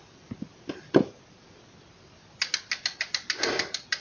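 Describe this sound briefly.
Handmade wooden teether rattles, elm and beech rings with wooden beads on a dowel, shaken one after another.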